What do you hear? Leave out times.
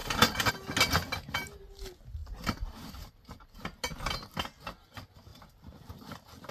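Tent poles clattering and knocking against each other as they are sorted by hand in a woven plastic sack.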